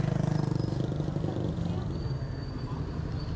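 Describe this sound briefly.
Street traffic.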